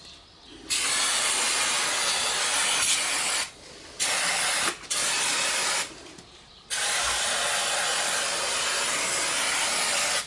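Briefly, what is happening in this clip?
Aerosol brake cleaner hissing out of a spray can in six bursts.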